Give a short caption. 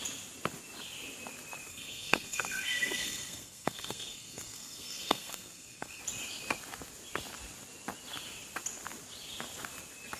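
Hiking shoes stepping along the bark of a fallen log, a string of light taps and scuffs.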